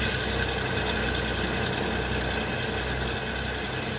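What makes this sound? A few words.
model train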